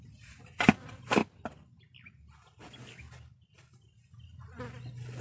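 Shovel digging and scraping in soil and dumping it into a woven sack, with two sharp knocks about half a second in as the blade strikes. A low steady hum comes in near the end.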